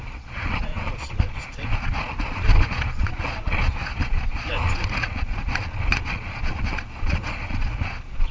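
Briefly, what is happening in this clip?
Indistinct voices in a large hall, with frequent knocks and a low uneven rumble from a handheld camera being carried while walking.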